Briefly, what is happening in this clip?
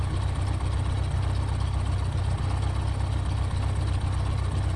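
Single-engine light aircraft's piston engine idling on the ground with its propeller turning slowly, a steady low rumble heard from inside the cockpit.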